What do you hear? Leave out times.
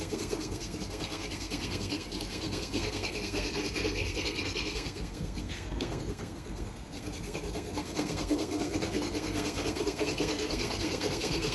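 Colored pencil shading on paper: faint, steady scratching of the pencil lead rubbing back and forth.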